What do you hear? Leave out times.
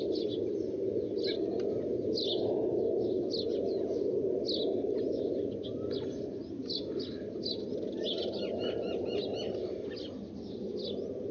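Many short, high bird chirps in quick irregular succession, over a steady low rushing noise.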